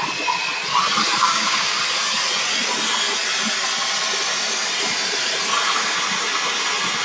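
Acetylene brazing torch flame hissing steadily while it heats a copper refrigerant-line joint for brazing.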